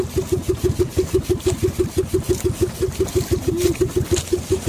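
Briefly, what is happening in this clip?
Small engine of an outrigger fishing boat running steadily.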